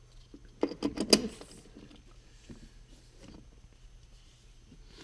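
A seatbelt retractor and its mounting bolt being handled and fitted against the seat-base bracket: a quick run of sharp clicks and knocks about a second in, then faint light handling noises.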